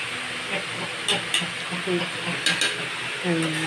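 Metal ladle stirring a pot of soup broth, knocking a few times against the side of the metal pot, over a steady hiss.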